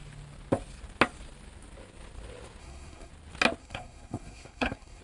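Thin wooden rolling pin (oklava) knocking against a wooden board as dough is rolled out into a thin sheet: about six short, sharp knocks, two about half a second in and four close together later, over a low steady rumble.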